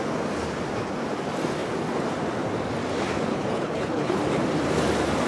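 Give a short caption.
Steady rushing of sea water and waves, with wind buffeting the microphone.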